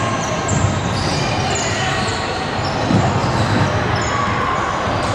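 Youth basketball game on an indoor wooden court: the ball being dribbled and sneakers squeaking in many short high-pitched chirps, under a steady din of the hall.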